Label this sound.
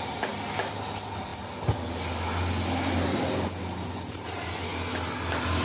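metalworking tool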